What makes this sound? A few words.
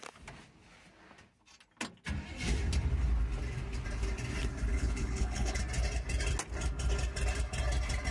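truck engine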